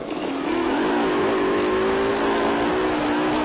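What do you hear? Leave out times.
Motorcycle engine running while riding, with wind rushing over the microphone.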